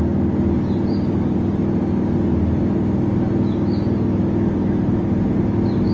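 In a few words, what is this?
hum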